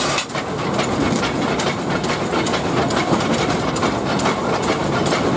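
1952 Bundaberg Fowler 0-6-2T narrow-gauge steam locomotive under way, heard from its footplate: a steady run of rattling, clanking and clicking from the engine and the wheels on the track.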